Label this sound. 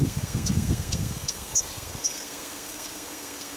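wind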